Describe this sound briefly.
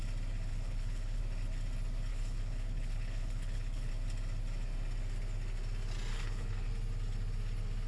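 Steady low drone of a tractor engine heard from inside its cab, running alongside a Claas Tucano combine harvester that is unloading grain.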